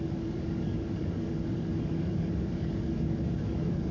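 Jet airliner cabin noise while taxiing: a Boeing 737-700's CFM56-7B engines at low taxi power give a steady low drone with a constant hum riding on it.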